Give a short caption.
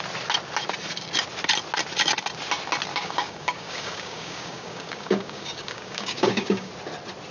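Split kindling sticks clattering and knocking as they are loaded into a small metal wood stove's firebox. Many sharp clicks and crackles throughout.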